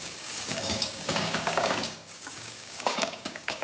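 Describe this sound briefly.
Frozen Indian gooseberries (amla) tipped from a plastic bag into a stainless steel bowl.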